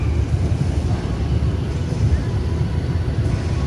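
Outdoor street ambience: a steady low rumble like traffic, with faint voices mixed in.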